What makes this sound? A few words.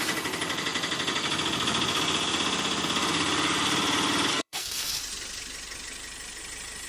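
engine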